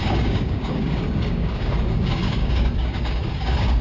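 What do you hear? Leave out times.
Caboose rolling slowly along the track, a steady low rumble from the running gear with irregular clicks from the wheels over the rail.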